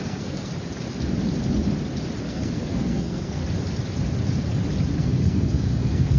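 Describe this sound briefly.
Steady rain falling.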